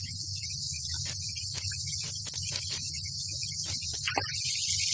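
Steady low electrical hum with hiss, crossed by irregular light clicks of a spatula scraping and tapping in a kadhai as chopped vegetables are stirred.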